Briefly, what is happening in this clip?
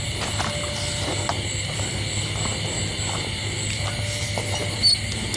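Steady night insect chorus, crickets trilling in high unbroken bands. A few sharp clicks and snaps stand out.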